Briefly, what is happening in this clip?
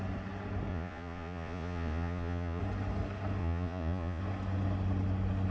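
Komatsu D58P crawler bulldozer's diesel engine working as it pushes soil, with a pulsing throb.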